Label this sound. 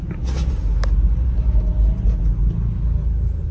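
car warning chime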